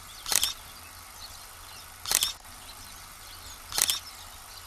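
Three camera shutter clicks, evenly spaced about a second and three quarters apart, over a faint steady background of insects.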